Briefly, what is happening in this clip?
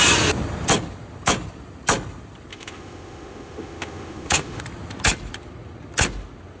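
Pneumatic framing nailer firing nails into lumber: about a dozen sharp shots, singly and in quick pairs.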